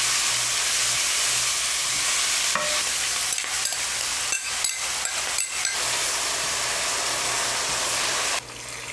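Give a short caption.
Thin slices of beef brisket, later with sliced onions, sizzling as they fry in a pan while being stirred.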